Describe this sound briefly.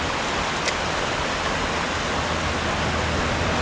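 Steady rushing noise of flowing river water and wind on the microphone.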